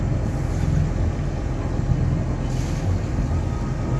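A yacht's inboard engine running steadily under way: a low, even drone, with water washing past the hull.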